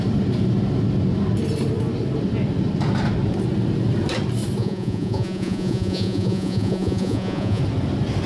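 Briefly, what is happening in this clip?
Busy restaurant kitchen: a steady loud roar from the steamers and extractor hood, with frequent sharp clinks of steel plates and utensils.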